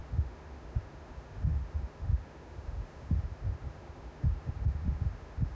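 Irregular soft low thumps and rumbles on a phone microphone, about ten spread unevenly over a few seconds: handling noise as the phone is held and moved.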